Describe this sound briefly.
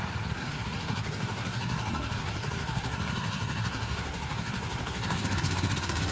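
16 hp Mud-Skipper surface-drive mud motor running steadily as it pushes a jon boat through shallow water, its pitch shifting a little now and then.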